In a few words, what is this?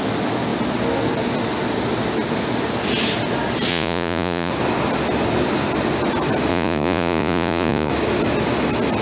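train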